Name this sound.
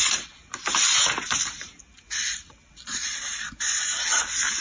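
marker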